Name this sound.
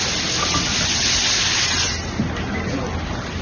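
hiss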